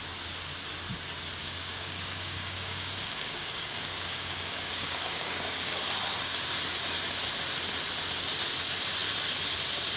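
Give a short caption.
Model railway steam locomotive and its goods wagons running on the layout's track.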